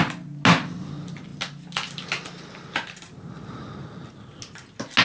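Small plastic game dice tumbling out of a cardboard box onto a tabletop: two sharp clacks near the start, then a scatter of lighter clicks that thins out as the dice settle.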